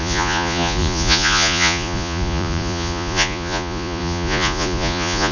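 Huskies' muzzles dipping and lapping in the shallow water of a plastic kiddie pool as they go after live fish: irregular small splashes, trickles and drips.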